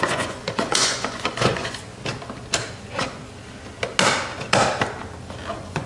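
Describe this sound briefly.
Carbon fiber mirror cover being pressed onto a Cadillac CTS-V side mirror housing, giving a handful of sharp plastic clicks and taps as its tabs are worked into the slots.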